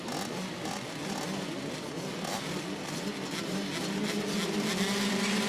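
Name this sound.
motocross bikes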